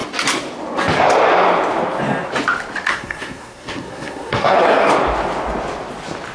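Two gunshots about three and a half seconds apart, each followed by a long rolling echo that fades over a second or so, with a few sharp clicks between them.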